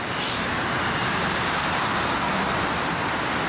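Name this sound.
wind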